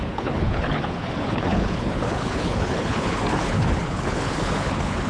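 Rushing whitewater of a steep boulder creek, a steady loud rush with scattered small splashes, and wind buffeting the microphone.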